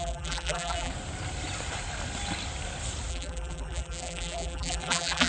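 Birds calling again and again in short arched calls over a steady low rumble, with a few higher chirps. Near the end comes a cluster of short clicks and a light splash in the water.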